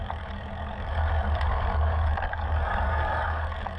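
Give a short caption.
Mountain bike rolling over rocky dirt singletrack, heard through a handlebar-mounted camera: knobby tyres crunching over gravel and stones, the bike rattling with scattered clicks from the bumps, and wind buffeting the microphone.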